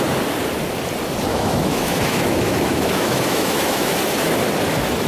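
Shallow surf washing up on a sandy beach: a steady rush of breaking-wave noise that swells about halfway through and eases near the end.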